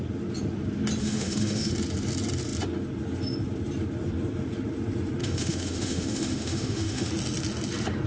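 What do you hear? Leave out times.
Stick (arc) welding crackle in three bursts as steel pipe fittings are welded onto the steel shell of an air-compressor tank, over a steady low machine hum.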